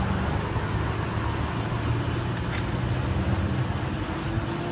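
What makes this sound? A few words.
road traffic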